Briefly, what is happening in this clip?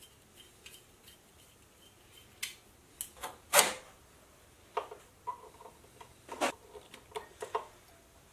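Scattered metal clicks and knocks of hand work as a slotted steel sleeve and hose clamp are fitted on the back of a lathe spindle.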